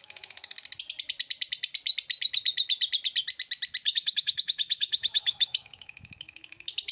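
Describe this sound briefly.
Fischer's lovebird singing its long 'ngekek' chatter.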